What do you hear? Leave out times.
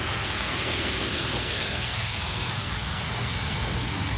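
Compressed-air gravity-feed spray gun spraying paint.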